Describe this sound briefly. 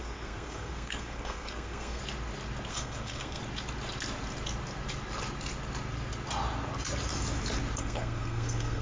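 Close-miked eating sounds.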